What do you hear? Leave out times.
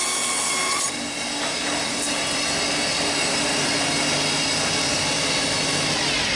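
WLS-1 wooden stick slicer running, its cutter heads shaping wood strips into round BBQ sticks: a loud, steady machine and cutting noise with a higher tone that comes and goes several times.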